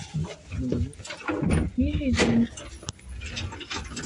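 Indistinct talking from a few people inside a lift car, with a short rising-and-falling vocal sound about two seconds in.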